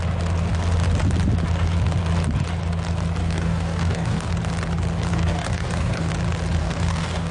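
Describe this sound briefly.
Rain falling steadily, with many small drop ticks, over a steady low drone of the diesel-powered passenger train running.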